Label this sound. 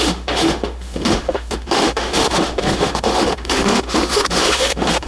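rasp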